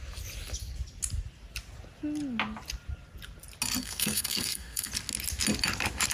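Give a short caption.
Clam shells clicking and a metal spoon clinking against a glass bowl as cooked clams are picked apart.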